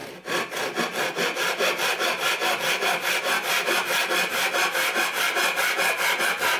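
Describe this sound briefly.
Table saw blade spinning down after being switched off.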